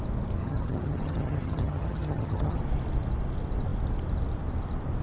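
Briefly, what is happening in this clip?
Night insects chirping in a steady, evenly pulsing rhythm over a low steady rumble.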